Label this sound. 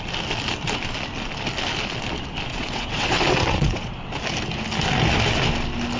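plastic bag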